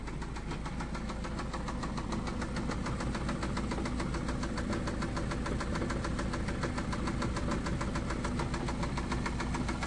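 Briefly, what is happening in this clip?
A 2014 Ford Focus SE's four-cylinder engine idling with a fast, evenly spaced knock. The owner traces it to the bottom end: rod knock in a worn engine with about 447,000 miles.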